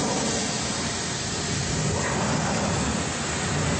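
MTM Hydro PF22 foam cannon on a pressure washer spraying diluted Labocosmetica Primus pre-wash onto a car wheel and tyre: a steady hiss of spray.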